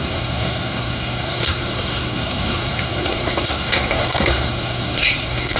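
Light metallic clicks and clinks from a small drill-press vise being opened by its screw handle and the shotgun's compressed mainspring assembly, the spring and guide held by a small brass rod, being lifted out. The clicks come singly and scattered, the loudest about four seconds in.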